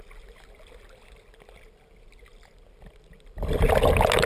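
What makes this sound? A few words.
scuba bubbles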